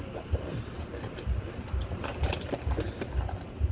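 Crunchy rolled tortilla chips (Doritos Dynamite) being chewed: irregular crisp crackles with soft low thuds about twice a second.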